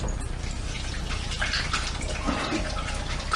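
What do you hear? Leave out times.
Hot oil sizzling steadily in a frying pan, with a few light crackles and small knocks.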